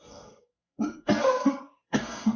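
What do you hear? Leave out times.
A man coughing hard after inhaling from a cannabis vape cartridge: a faint exhale.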